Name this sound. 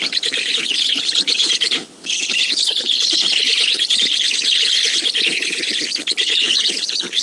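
stork chicks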